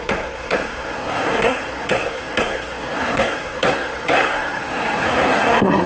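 Brass-headed hammer tapping a seal-installer driver to seat a Torrington bearing into an OMC Cobra lower-unit bearing carrier: about ten sharp metallic taps in short runs of three or four, two or three a second. A few more knocks come near the end.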